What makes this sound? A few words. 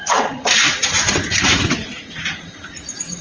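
rooster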